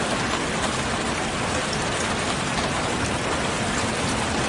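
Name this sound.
rain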